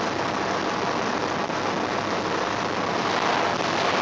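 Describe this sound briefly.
Steady road and engine noise inside a moving Vauxhall Vectra's cabin.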